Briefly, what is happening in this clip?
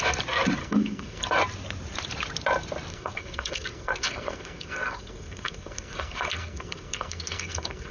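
Water pouring into a metal basin of cut fish steaks.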